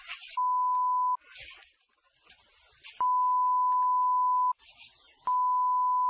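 Steady 1 kHz censor bleep tone sounding three times, one short and two longer, over the soundtrack. A loud noisy burst comes right at the start.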